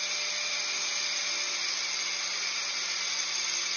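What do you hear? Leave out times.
Corded angle grinder running steadily at a constant pitch as its disc grinds away the edge of a plastic bumper cowl.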